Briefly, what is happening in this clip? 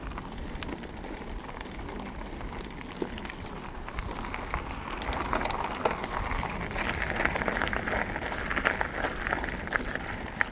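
Mountain bike rolling over a loose gravel track.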